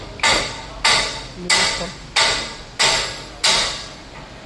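Steady hammer blows, about seven of them a little over half a second apart, each with a short ring, stopping about four seconds in.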